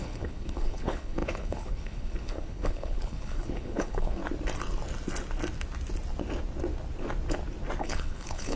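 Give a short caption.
A person biting and chewing food close to the microphone, with many sharp crunches and clicks scattered through the chewing.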